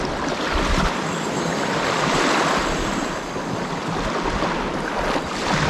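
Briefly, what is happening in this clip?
Small waves washing up on a sandy beach, a steady wash, with wind on the microphone.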